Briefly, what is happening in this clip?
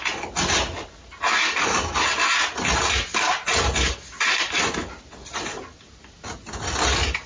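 Hand filing of a small metal watch-case part with a flat file: short, uneven rasping strokes.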